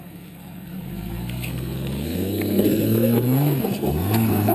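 Jeep Cherokee engine revving hard under load on a steep rock climb. The revs rise from about a second in, dip briefly near the four-second mark, then climb again as the engine gets louder.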